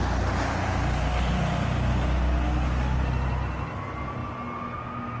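A fire truck siren wailing in one slow sweep, falling in pitch and then rising again. Under it is a heavy vehicle rumble that drops away about three and a half seconds in.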